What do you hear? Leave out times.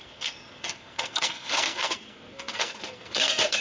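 Folding stainless-steel wood stove being taken apart by hand: thin metal panels and hinges clinking and clattering in irregular bursts, a few clanks ringing briefly.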